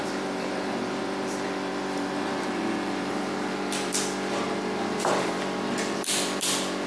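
A steady electrical hum made of several even tones, with three sharp clicks near the end, the last two close together.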